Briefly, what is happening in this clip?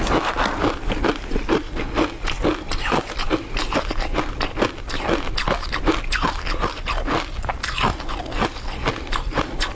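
Frozen matcha-powdered ice being bitten and chewed close to the microphone: a continuous run of rapid, crisp crunches.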